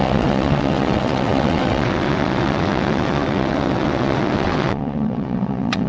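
Pickup truck driving on a rough dirt road: steady tyre and road noise heard from inside the cab. About four and a half seconds in it cuts to a quieter, smoother engine and road hum with one sharp tick.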